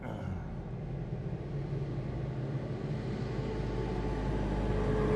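Tractor's diesel engine running as it approaches and passes close alongside with its trailer, its sound growing steadily louder towards the end. Heard from inside a car.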